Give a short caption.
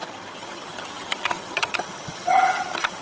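A dog barking.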